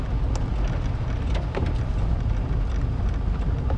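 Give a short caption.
Vehicle driving on a gravel road, heard from inside the cabin: a steady low rumble of engine and tyres on gravel, with a few light clicks.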